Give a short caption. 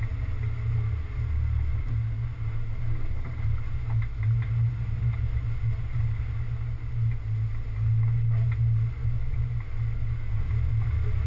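Low, muffled rumble of an off-road vehicle's engine as it drives slowly along a bumpy dirt forest trail, picked up by a camera on the hood, with wind buffeting the microphone.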